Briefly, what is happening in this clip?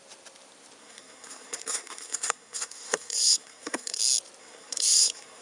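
Shimano Sienna 1000 spinning reel being cranked in four short bursts, a quick whirring rattle each time, as the lightly weighted worm bait is retrieved in twitches. Scattered sharp clicks of rod and reel handling come before and between the bursts.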